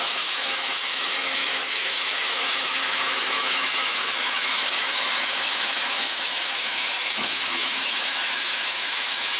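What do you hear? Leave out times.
Xilix Spectrum waterjet cake cutter.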